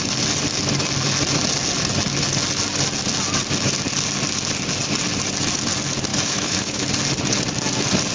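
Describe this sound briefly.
Continuous crackling hiss of a six-axis welding robot's MIG arc laying a weld, steady throughout, over a faint steady hum.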